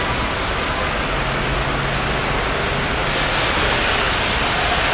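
Steady city street traffic noise from passing vehicles, with a faint engine hum about two seconds in.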